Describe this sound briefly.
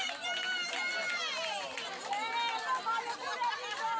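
Several people's voices talking and calling over one another at once, with no single voice standing out.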